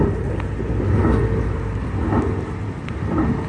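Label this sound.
passenger train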